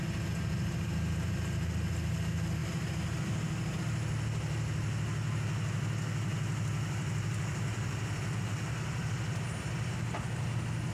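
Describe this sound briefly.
Engine of a heavy vehicle running steadily under way, heard from inside the cab as a loud, deep drone.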